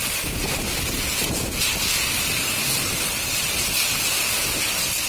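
Heavy rain mixed with hail pelting the ground and the house: a dense, steady hiss and patter, with wind buffeting the microphone.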